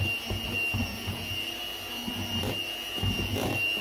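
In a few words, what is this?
hand mixer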